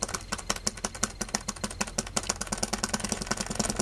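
Small plastic toy figure being jiggled by a finger on a cutting mat, rattling and clicking rapidly and irregularly, many light clicks a second.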